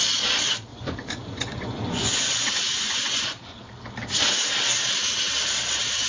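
Aerosol can of WD-40 Specialist fast-drying contact cleaner spraying through its straw nozzle in three hissing bursts. The last burst is about two seconds long.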